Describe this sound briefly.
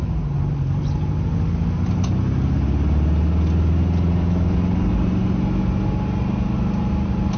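1970 VW Beetle's air-cooled flat-four engine pulling the car along, heard from inside the cabin.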